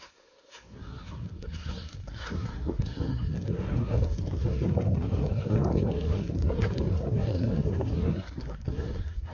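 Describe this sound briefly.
Wind buffeting the microphone in a loud, gusting low rumble.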